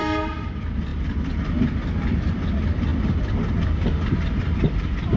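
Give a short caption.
WAP-7 electric locomotive's horn sounding two blasts.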